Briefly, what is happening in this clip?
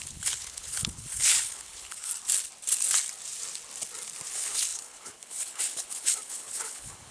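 Dry leaves, twigs and undergrowth rustling and crunching under the paws and muzzles of two golden retrievers foraging, and under the steps of a walker, in an irregular run of crackles and crunches.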